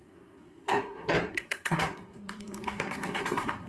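A few loud clattering knocks about a second in, then a quick run of light clicks and clinks over a steady low hum.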